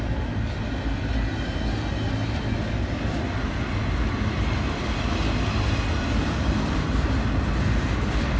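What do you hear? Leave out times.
Double-stack intermodal train of well cars rolling past at steady speed.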